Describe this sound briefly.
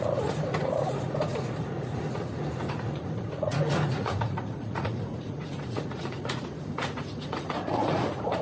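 Caged birds giving short, low calls a few times, over a steady low hum. Scattered sharp clicks and clinks of hand tools on a dismantled motorcycle run through it.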